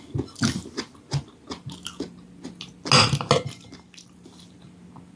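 A person eating close to the microphone: chewing with small crunching clicks, and one louder sound about three seconds in as a spoon is used at the plate.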